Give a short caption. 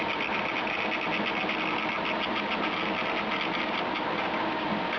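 Small geared motor of a rotating display turntable running steadily.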